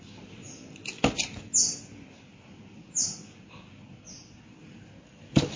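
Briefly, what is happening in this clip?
Handling noise from a sneaker and its tissue-paper packing in a cardboard shoebox.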